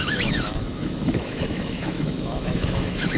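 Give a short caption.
Wind rumbling on the microphone.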